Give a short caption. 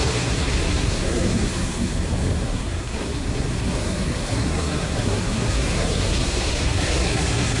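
Wind buffeting the microphone over the steady wash of breaking surf, a loud, even rumble.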